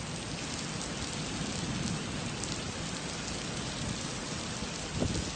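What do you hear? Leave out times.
Torrential rain pouring steadily onto paving and the street, an even hiss.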